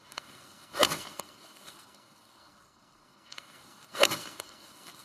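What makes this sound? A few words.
golf club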